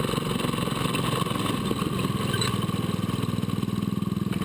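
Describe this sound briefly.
Go-kart engines running at low revs, a steady drone of several overlapping engine pitches.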